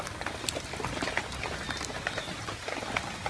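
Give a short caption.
Wet leaf litter and twigs crackling and rustling as they are pushed aside and disturbed, many small sharp clicks at an irregular pace over a faint steady hiss.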